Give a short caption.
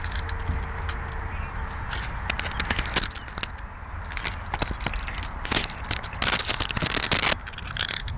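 Handling noise on the glider's onboard camera microphone: scraping, crackling and rubbing as the landed model plane is picked up and carried.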